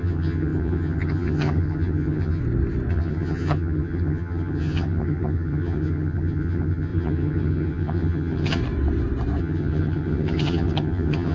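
Ballpoint pen writing on notebook paper, faint scratches and light ticks over a steady low hum.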